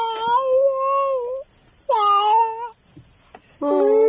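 A toddler vocalizing: two drawn-out, wordless calls held on a steady pitch. The first lasts about a second and a half; the second, about two seconds in, is shorter.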